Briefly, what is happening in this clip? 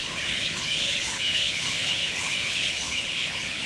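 A colony of mostly grey-headed flying foxes squabbling at the roost: many overlapping shrill squeals and chatters blending into a continuous din.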